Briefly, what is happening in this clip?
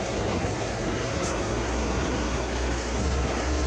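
Steady rushing of a flowing stream.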